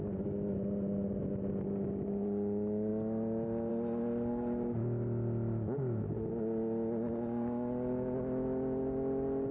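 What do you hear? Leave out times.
Yamaha MT-09's inline-three engine through a Yoshimura R55 slip-on exhaust under way.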